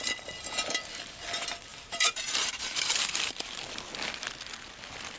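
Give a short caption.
A metal spatula scraping through gravel to lift out a buried, leaf-wrapped parcel: crunching stones, sharp clinks of metal on stone, and the crinkle of the wet leaf wrapping.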